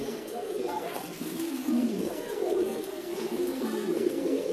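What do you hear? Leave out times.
Sobuj Gola pigeons cooing: several overlapping, continuous rolling coos.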